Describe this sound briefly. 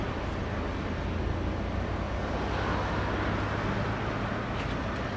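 Steady outdoor traffic noise.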